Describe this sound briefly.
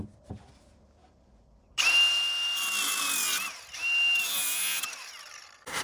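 Power tool in short bursts.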